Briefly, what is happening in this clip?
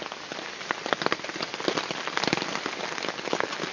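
Rain falling, a steady hiss with many sharp, irregularly spaced drop hits close by.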